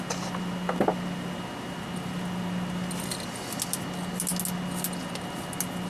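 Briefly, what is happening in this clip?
Small metallic clicks and taps of watchmaker's tweezers and a screwdriver handled over a watch movement.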